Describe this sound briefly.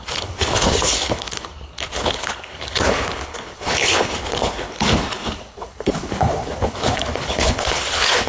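Cardboard shipping package being opened by hand: its paper and plastic wrapping tearing and crinkling, with cardboard scraping and knocking, in irregular bursts.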